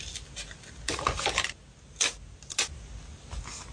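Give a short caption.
Paper sticker handling up close: a sheet of paper stickers rustling and crinkling as stickers are peeled off and pressed onto a paper journal page with metal tweezers. Scattered sharp clicks and taps throughout.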